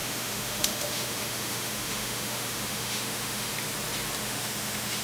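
Steady low hum of a quiet room, with one small sharp click about half a second in and a few fainter ticks as diagonal side cutters nip into the hard over-moulded plastic of a Lightning cable's plug.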